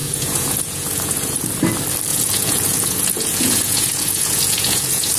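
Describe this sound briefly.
Battered shrimp deep-frying in hot oil in a wok, a steady high sizzle.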